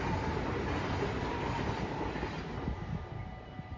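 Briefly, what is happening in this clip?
NS double-deck passenger train rushing past a level crossing.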